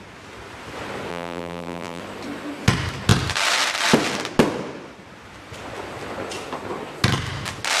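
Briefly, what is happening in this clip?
Boom Wow Vampire Bride 500-gram, 14-shot consumer firework cake firing.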